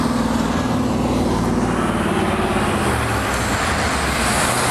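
2012 Harley-Davidson Ultra Classic's 103 cubic-inch V-twin idling steadily through Rinehart Racing mufflers.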